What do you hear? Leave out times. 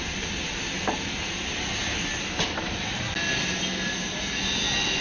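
Kitchen knife chopping on a cutting board through grilled soya chaap, capsicum and onion: sharp knocks at irregular intervals, some in quick runs of two or three, over a steady background hiss and rumble.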